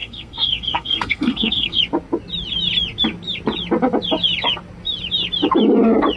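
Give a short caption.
Young chickens peeping in quick runs of short, high, falling chirps, with lower clucking from the older birds.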